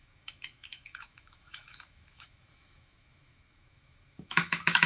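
Small ink bottle with a screw cap being handled: a few light scattered clicks, then a fast, louder run of clicks and clatter near the end.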